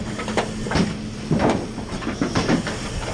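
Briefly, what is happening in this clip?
A fire hose stream spraying onto burning debris and sheet-metal roofing: a continuous rush and hiss of water and steam, broken by irregular cracks and knocks, over a steady low hum.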